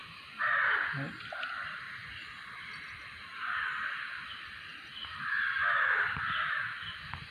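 A bird calling harshly a few times in a row, with gaps of a couple of seconds between calls.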